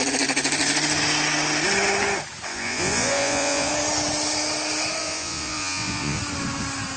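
Traxxas Spartan RC speed boat's brushless motor, on 6S LiPo power, whining hard under throttle as the boat takes off and runs across the water, with a hiss of water spray. The pitch steps up, the throttle drops off briefly about two seconds in, then the whine climbs back up and holds steady.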